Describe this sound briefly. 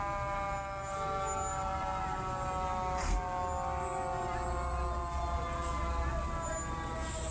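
A fire engine's mechanical siren coasting down in one long, slowly falling wail. Truck engines rumble low beneath it.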